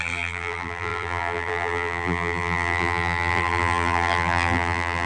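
Eicher tractor's diesel engine running steadily under load as it drags a loaded trailer through deep mud.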